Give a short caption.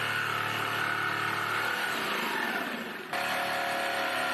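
Ingco 650 W variable-speed jigsaw cutting through wooden boards, its motor and reciprocating blade running with a steady buzz.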